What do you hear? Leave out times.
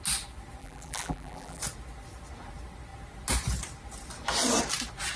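Small bonsai pruning shears snipping twigs of a Ficus benjamina: a few sharp separate clicks.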